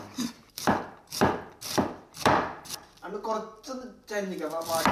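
Chef's knife slicing red cabbage on a wooden cutting board: a run of sharp knocks as the blade cuts through and strikes the board, about two a second, some stronger than others.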